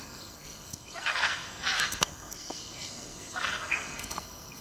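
Rainforest ambience: a steady background of insects, broken by a few short rustles in the undergrowth and a single sharp click just after two seconds.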